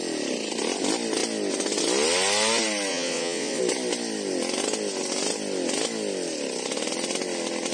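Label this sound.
chainsaw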